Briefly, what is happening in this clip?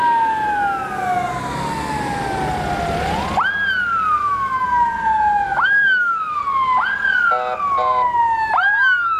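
Ambulance sirens wailing, the pitch rising and falling in slow sweeps.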